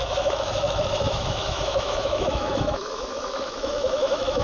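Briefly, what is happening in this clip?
Sur-Ron Light Bee X electric dirt bike's drivetrain whining as it rides a bumpy dirt trail, the whine wavering up and down with the throttle.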